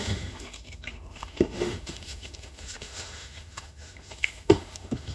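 A knife sawing through crisp, hard baklava on a wooden board, crackling as the pastry layers break, then a few sharp crunches of biting and chewing.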